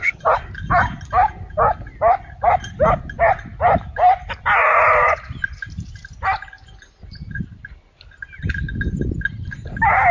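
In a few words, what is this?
dog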